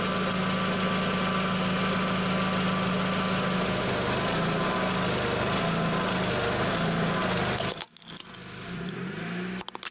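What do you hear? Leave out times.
A car engine idling with a steady low hum, heard close to the ground by the wheel.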